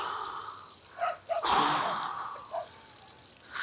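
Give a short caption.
A man blowing air into a large inflatable pool float by mouth, in several long breaths, with birds chirping in the background.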